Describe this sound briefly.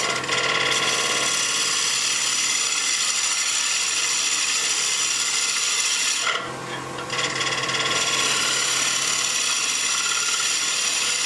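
Bowl gouge cutting a spinning monkeypod bowl on a wood lathe.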